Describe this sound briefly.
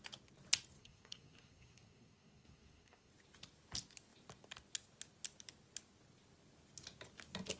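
Small tools and smartphone parts handled on a work surface during a screen replacement.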